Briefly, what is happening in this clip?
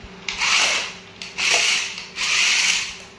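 Electric motors and plastic gearboxes of a toy stunt RC car with mecanum-style wheels whirring.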